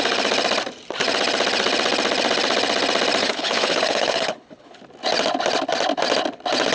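Airsoft electric rifle firing full-auto, a fast even rattle of shots. There is a burst of about a second, then a long burst of about three and a half seconds, a brief pause, and several short bursts near the end.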